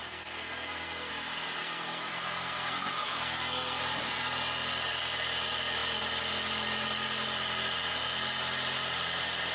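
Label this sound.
car engine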